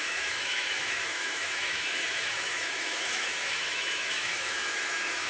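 Hoover Linx cordless stick vacuum running on a hard floor: a steady motor whine over rushing air.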